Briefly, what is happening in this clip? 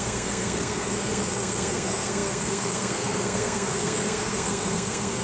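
Honey bee swarm buzzing in a steady, dense hum as the bees march into a new hive box.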